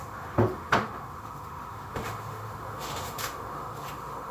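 Two sharp knocks close together under a second in, then a lighter knock a little after two seconds and a few faint clicks, over a steady low background hum: household knocks in a kitchen, like a cupboard door being shut.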